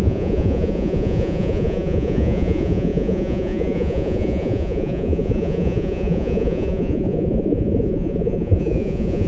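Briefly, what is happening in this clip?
Strong wind buffeting the microphone in a steady low rumble, with faint short high chirps now and then.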